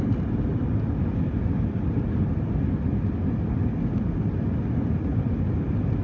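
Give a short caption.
Airbus A320's two IAE V2500-A5 turbofan engines at takeoff thrust during the takeoff roll, heard inside the cabin: a steady, loud low rumble with no breaks.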